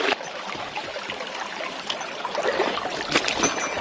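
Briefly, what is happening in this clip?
Mountain stream water rushing over rocks as a steady hiss.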